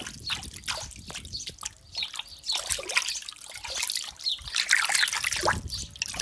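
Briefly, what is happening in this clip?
Running water trickling and bubbling, with many small irregular splashes.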